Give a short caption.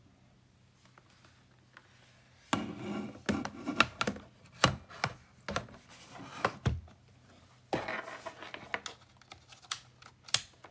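Handling noise from a phone being picked up, carried and set up: scattered knocks, clunks and rubbing in two busy spells with a quieter stretch between them.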